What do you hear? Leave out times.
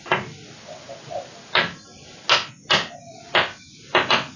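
Chalk on a blackboard while words are written by hand.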